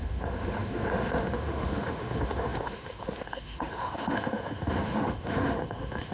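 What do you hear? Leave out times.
Handling noise from a phone camera being carried and set down on a workbench: irregular rustles and a few short knocks. Crickets chirp steadily and faintly in the background.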